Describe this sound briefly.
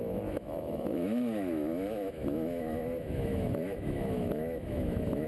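Vintage motocross motorcycle engine under race throttle, its pitch climbing and dropping again and again as the rider works through the gears and corners. Heard muffled from a helmet-mounted camera.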